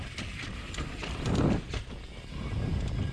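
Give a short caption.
Downhill mountain bike ridden fast down a dirt trail: a steady rush of wind on the microphone, with tyres on dirt and a rattle of the chain and bike parts over bumps, swelling in several surges.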